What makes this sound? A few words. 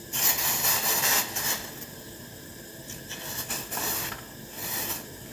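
spoon stirring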